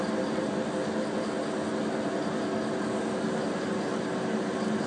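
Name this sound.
room tone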